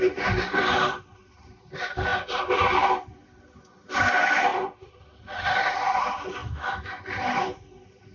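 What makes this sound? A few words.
video game sound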